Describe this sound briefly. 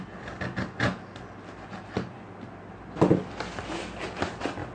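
Cardboard shipping box being handled and opened: a steady low hum.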